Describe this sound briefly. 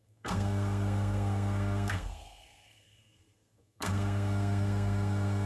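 Small electric motor, just fitted with two new bearings, humming steadily and smoothly.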